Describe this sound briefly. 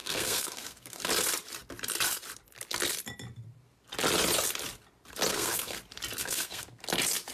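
Hands working slime.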